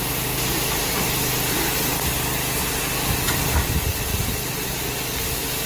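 Steam locomotive standing at the platform with a steady hiss and a low mechanical hum, and a few faint knocks near the middle.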